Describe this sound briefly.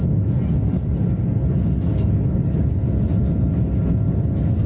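Steady, loud rumble inside an Airbus A330 airliner's cabin: jet engine and airflow noise with a low drone and a few steady hum tones, plus faint light rattles.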